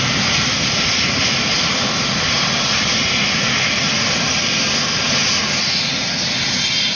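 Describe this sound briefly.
Eurocopter EC135 air ambulance helicopter running on the ground: a steady turbine and rotor rush with a high whine.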